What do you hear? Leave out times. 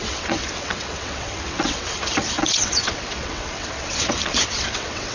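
Cleaver knocking irregularly against a wooden chopping block as raw chicken breast is sliced.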